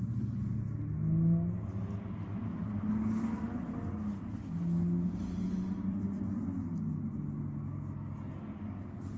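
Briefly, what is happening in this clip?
A motor vehicle's engine running with a steady low hum.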